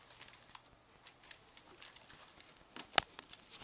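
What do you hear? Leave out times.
Plastic-bottle crawl tube crinkling and rattling as a ferret scrabbles through it.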